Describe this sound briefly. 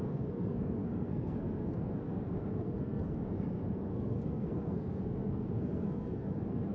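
Airliner cabin noise at cruise: an even, low roar of the jet engines and rushing air, with a faint steady hum running through it.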